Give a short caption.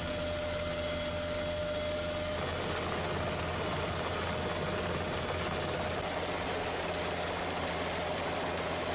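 Steady drone of helicopter turbine and rotor noise, with a low hum and a fixed whine.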